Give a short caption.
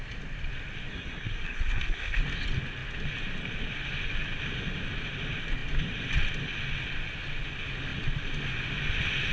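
Wind buffeting the camera microphone while a mountain bike rolls fast over bare rock slab, a steady hiss of tyres on stone under an uneven low rumble that surges and dips.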